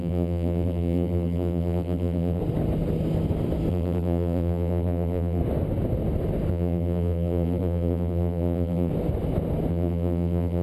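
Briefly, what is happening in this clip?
Sportbike engine running steadily under way, its pitch drifting slightly as the revs change, with wind rushing over the bike-mounted camera's microphone.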